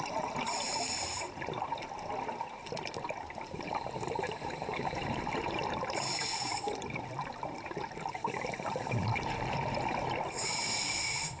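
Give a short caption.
Underwater sound of scuba breathing through a regulator.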